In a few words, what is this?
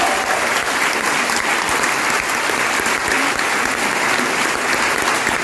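applause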